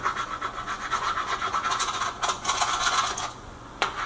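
Knife sawing back and forth to cut a piece off, a rapid run of scratching strokes that stops about three and a half seconds in, followed by a sharp knock about four seconds in.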